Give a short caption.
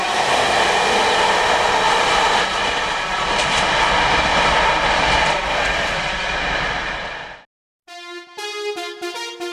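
Diesel locomotive hauling a passenger train.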